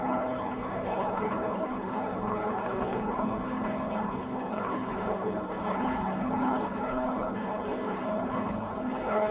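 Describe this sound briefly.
Bells ringing continuously, many tones overlapping and sustained without a break.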